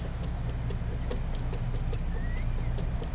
Crewe St, Seahouses, UK - starlings on the harbour light ...
starlings on the harbour light ... dpa 4060s clipped to bag to zoom h5 ... bird calls from ... herring gull ... lesser black-backed gull ... all sorts of background noises ... boats leaving harbour ... flag lanyard bouncing off flagpole ... divers preparing equipment ...
13 November 2021